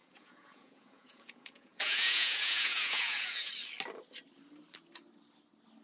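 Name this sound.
miter saw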